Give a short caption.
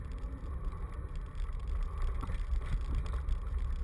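Dog scooter rolling fast over a rough dirt trail behind two huskies, heard through a camera on its handlebar: a loud, steady rumble of wheels and wind on the microphone, with a constant mid-pitched hum and scattered small rattles.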